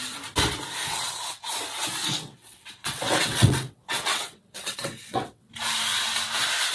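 A cardboard box holding a set of glass shakers being opened by hand: the card scraping and rustling as flaps are worked and the insert is slid out, in several spells with short gaps between them.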